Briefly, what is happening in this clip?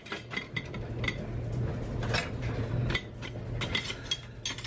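Knives and other kitchen utensils clinking and clattering as they are handled and set into a crock, many light sharp clinks and knocks.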